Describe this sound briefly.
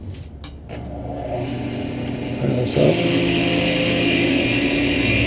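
Small wood lathe running while a skew chisel cuts a poplar blank.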